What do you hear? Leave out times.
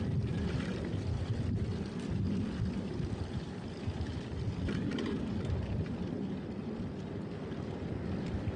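Wind buffeting a handlebar-mounted phone's microphone over the tyre and road noise of a cross bike being ridden, with a few sharp clicks along the way.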